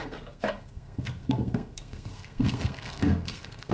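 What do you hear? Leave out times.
Clear plastic packaging bag crinkling as it is handled, with a few light knocks as parts of the unboxed access point are set down on a table.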